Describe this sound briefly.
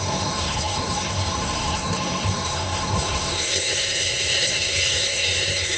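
Small metal lathe spinning a glass tube while a rotary tool's abrasive cut-off disc cuts into the glass: motor whine with grinding.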